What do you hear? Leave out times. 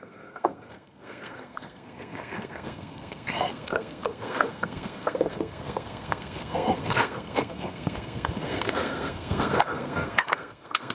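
Irregular metal clinking and knocking from a Hi-Lift jack and its Lift-Mate wheel-hook attachment as the hooks are worked onto the wheel spokes.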